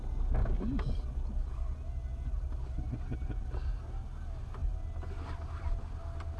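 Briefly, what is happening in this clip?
Low steady rumble of a vehicle engine idling, heard from inside the cab, with scattered small knocks and clicks.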